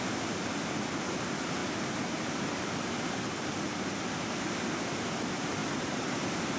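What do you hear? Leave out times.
Debris flow of mud, gravel and stones from moraine deposits moving down a gully: a loud, steady rushing noise with no single rock impacts standing out.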